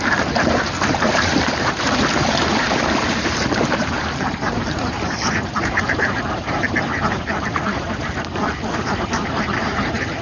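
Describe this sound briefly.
A large flock of Indian Runner ducks quacking continuously, many calls overlapping into a dense chorus.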